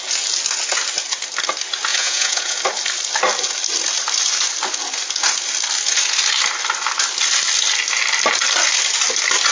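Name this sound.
frying pan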